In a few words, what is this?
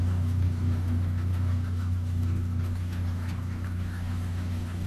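car engine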